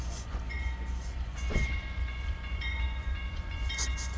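Two GE C44-9W diesel locomotives approaching at the head of a freight train: a steady low rumble, with several thin high ringing tones starting and stopping over it.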